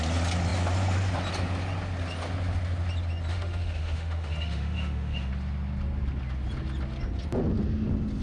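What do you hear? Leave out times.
Off-road race vehicle engines running hard, their pitch rising and falling as they rev and shift.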